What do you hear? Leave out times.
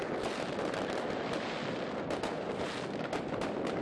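Many aerial fireworks and firecrackers going off at once all around: a loud, unbroken barrage of overlapping bangs and crackling.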